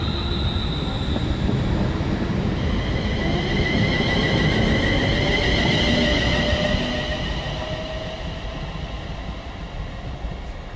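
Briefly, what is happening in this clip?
London Midland Class 350 Siemens Desiro electric multiple unit on the move, its traction inverters giving a whine in several tones that slowly rise in pitch as it accelerates.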